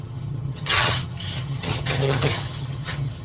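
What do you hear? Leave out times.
Fingers scraping and tapping across a steel bench top, gathering tiny cut bits of silver solder.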